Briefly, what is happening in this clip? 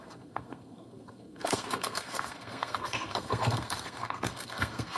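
Paper and card pages of a handmade journal rustling and tapping as they are handled and turned.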